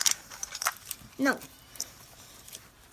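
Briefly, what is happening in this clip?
Plastic toy capsule and its foil wrapper being handled and pulled apart.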